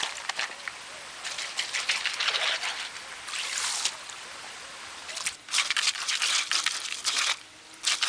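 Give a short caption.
Water trickling and sloshing in irregular bursts, with a few short pauses.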